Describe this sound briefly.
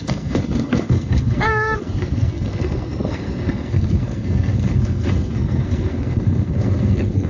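Wire shopping cart being pushed over parking-lot pavement: a steady rumble and rattle of its wheels and basket.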